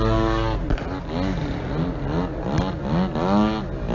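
Extreme Flight 105-inch Slick RC aerobatic plane's gas engine revving up and down in quick swoops, its pitch rising and falling several times a second. Sharp cracks sound about half a second in and near the end.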